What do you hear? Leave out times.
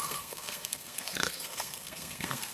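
Mangalica pigs grunting and moving about in a muddy wallow, with wet mud and water noise.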